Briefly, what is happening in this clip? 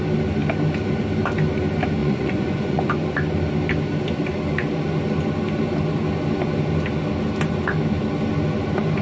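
A steady machine hum runs throughout, with small scattered clicks and taps of plastic bowls and plates being handled.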